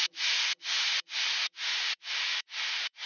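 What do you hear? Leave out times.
Closing bars of a Melbourne bounce dance track.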